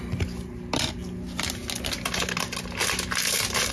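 Trading cards and packaging being handled on a tabletop: a sharp tap about a second in, then a run of crinkling and rustling clicks that thickens near the end.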